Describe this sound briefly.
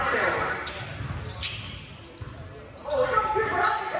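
Basketball bouncing on a hardwood gym floor amid indistinct shouts and chatter from players and onlookers, all echoing in a large gymnasium.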